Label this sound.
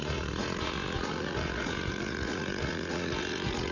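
moped engine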